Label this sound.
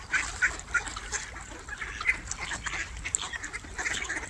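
duck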